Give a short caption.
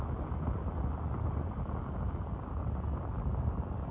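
Steady rush of wind buffeting the microphone on a moving vehicle, over the low running noise of its engine and tyres on the road.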